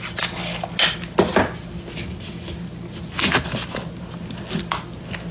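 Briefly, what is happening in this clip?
Clear sticky tape being pulled off and torn, and printer paper crinkling as it is folded and pressed around a wooden block, in an irregular string of short rips, crinkles and sharp knocks.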